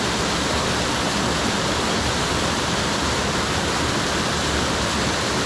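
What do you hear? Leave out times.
Waterfall cascading over rocks close by: a steady, unbroken rush of falling water.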